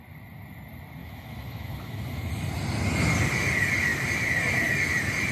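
Iryo S-109 (Hitachi ETR 1000) high-speed electric train passing at speed: a rush of wheel and air noise with a steady high hiss, growing from about one and a half seconds in and loudest over the last three seconds as the cars go by.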